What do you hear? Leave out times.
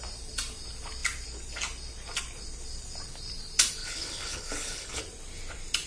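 Fingers mixing rice with fish curry gravy on a plastic plate.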